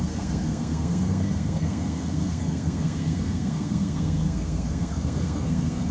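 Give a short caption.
Hitachi ZW310 wheel loader's diesel engine running steadily under load as the machine reverses, turns and drives into a sand pile, a low drone that swells a little at times.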